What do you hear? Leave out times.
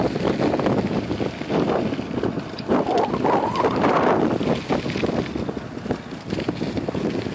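Wind buffeting the microphone over the rough rumble of wheels rolling fast on a dirt road, while being towed behind an RV.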